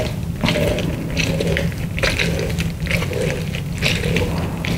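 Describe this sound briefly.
An orange half twisted and pressed down onto a plastic hand citrus juicer: faint, uneven wet squishing and crunching of the pulp as the juice is squeezed out.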